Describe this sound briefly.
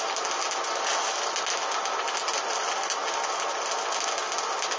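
Small flames burning along hanging dark strips: a steady low hiss dotted with many small crackles and a few sharper snaps.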